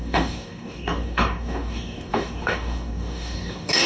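Glass spice jars being handled and set down on a glass-topped table: a few light clicks and knocks, then one sharp, loud clack near the end.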